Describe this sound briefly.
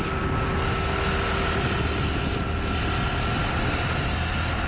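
TVS Jupiter 125 scooter's single-cylinder engine running steadily under way: a constant low rumble with a steady whine on top.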